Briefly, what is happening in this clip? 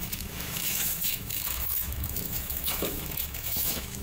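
Mother cat purring steadily.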